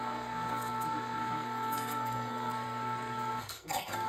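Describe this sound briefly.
Electric meat grinder running with a sausage-stuffing tube, pushing ground venison into a casing: a steady motor whine.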